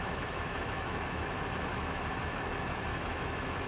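Steady hum of a car's engine and road noise, even throughout with no sudden sounds.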